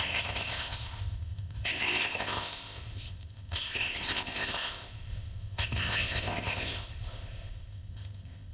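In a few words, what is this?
rake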